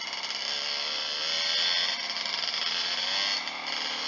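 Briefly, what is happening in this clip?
Dirt bike engine running on a trail ride, its revs rising and falling over and over, under a constant loud hiss.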